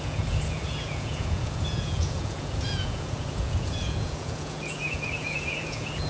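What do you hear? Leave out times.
Small songbirds chirping in the woods.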